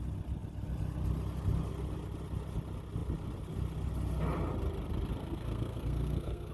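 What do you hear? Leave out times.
Massey-Harris 20 tractor's four-cylinder engine running steadily as the tractor is driven slowly across grass.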